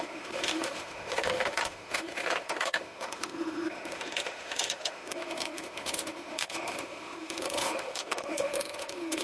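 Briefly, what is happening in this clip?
Hand assembly of a flat-pack sink cabinet: irregular clicks, knocks and rattles of a screwdriver, screws and metal brackets against particleboard panels and drawer parts.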